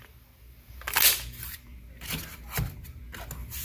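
Clicks and light knocks from handling a polymer-framed HK VP9 pistol and its magazines over a hard plastic case. One sharp click comes about a second in and is the loudest, followed by a few softer clicks.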